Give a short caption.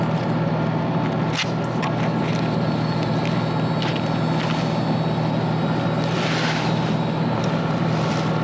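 A steady low hum with wind-like noise, and scattered short clicks and rustles as a fabric roof shade is unrolled and its tie-down straps tensioned.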